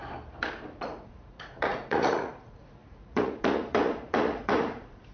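Hand tool working wood at a workbench: about a dozen sharp strikes or strokes in uneven groups, each with a short fading rasp. The loudest come in a quick run of five near the end.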